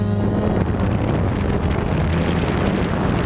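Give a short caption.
Quadcopter drone's electric motors and propellers buzzing steadily in flight, heard close up from a camera on the drone itself.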